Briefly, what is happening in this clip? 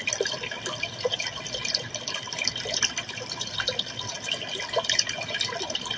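Aquarium water trickling and splashing steadily, with many small drips and pops.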